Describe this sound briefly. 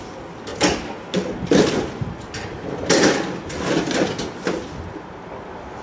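Waste boards and panels being dumped into the metal cage of a tipper truck, landing in a string of bangs and clatters.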